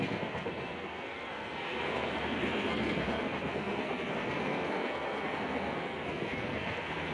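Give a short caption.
A WAP7 electric locomotive and its express coaches passing close by at speed.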